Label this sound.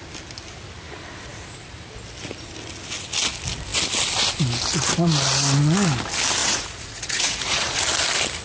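footsteps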